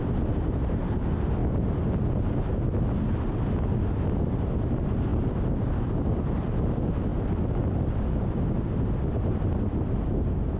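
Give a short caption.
Steady wind buffeting the microphone over the low rumble of tyres and road noise from a car driving at speed.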